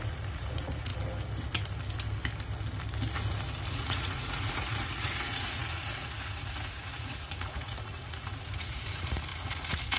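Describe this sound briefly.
An egg and rounds of Japanese yam frying in hot oil in a pan.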